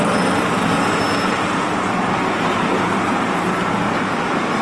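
Steady road traffic noise, an even wash of vehicles and trucks with no single event standing out.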